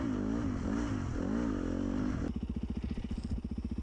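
Dirt bike engine rising and falling in pitch with the throttle, then, after a sudden cut about two and a half seconds in, running at low steady revs with distinct, evenly spaced firing pulses.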